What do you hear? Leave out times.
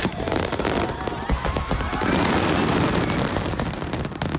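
Fireworks finale: shells bursting in rapid succession.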